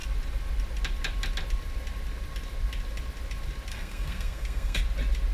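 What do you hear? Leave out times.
Light plastic clicks and taps from a 50 ml syringe and drain-line tubing connectors being handled as the syringe is filled with bleach solution and fitted to the connector.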